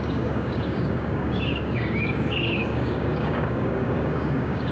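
Steady outdoor background noise, a low rumble under a hiss, with a few short high chirps about two seconds in.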